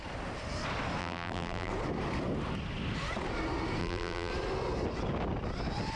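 Stark VARG electric dirt bike's motor whining, its pitch rising and falling with the throttle, under heavy wind rush on a helmet-mounted camera microphone while riding.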